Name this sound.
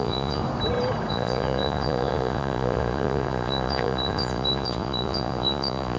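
bird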